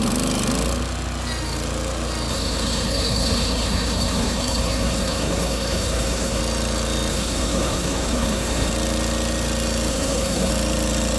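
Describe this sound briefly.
Portable bandsaw mill (Norwood LumberPro HD36 V2) running under load, its gas engine driving the band blade through a log.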